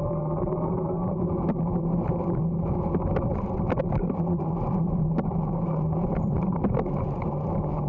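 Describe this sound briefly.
Bicycle riding noise on a winter path: wind rumbling on the microphone with a steady hum underneath and scattered clicks and knocks from the ride.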